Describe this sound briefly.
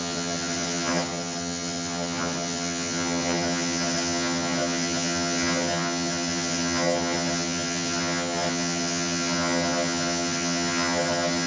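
CNC milling machine cutting a metal workpiece with an end mill under flood coolant: a steady spindle whine and cutting noise over the hiss of the coolant spray.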